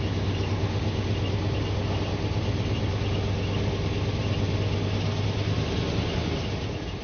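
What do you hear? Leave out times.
Chevy factory 350 small-block V8 idling steadily, heard from inside the pickup's cab.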